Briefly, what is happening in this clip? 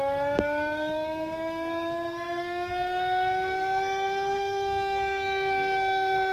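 Sentry outdoor warning siren sounding a test.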